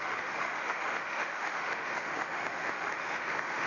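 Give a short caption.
A large audience applauding.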